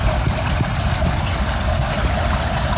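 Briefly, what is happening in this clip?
Outdoor noise on a handheld phone microphone: a steady rushing hiss over a low rumble, with many short soft thumps from handling and wind on the microphone.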